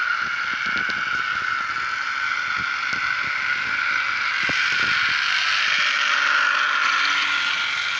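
Model electric train running on sectional track: the CC 40101 locomotive's small motor whines steadily and its wheels click over the rail joints. The sound grows louder as the train nears, is loudest about six and a half seconds in as it passes close by, then eases as the wagons roll past.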